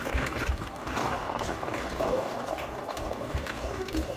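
Metal spoon stirring shrimp and bow-tie pasta through thick, creamy Alfredo sauce in a nonstick pan: a wet, sticky stirring sound with many small clicks.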